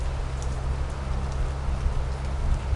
Rheinfelden, Park in the northern city limits - forest works near the A98 construction site
clearing works in the forest. tractor equipped with garbing module, moving cut-down trees on a trailer and pulling out tangled bushes. further in the distance sounds of a bigger machinery working on a patch of expressway - the A98. this part of the express way will cut off two villages (Minseln and Krasau) from each other and it's a point of concern for the inhabitants as they want to keep in direct contact. As far as I know there are talks about a tunnel but not much is being decided on.
Rheinfelden, Germany, 9 September, 15:27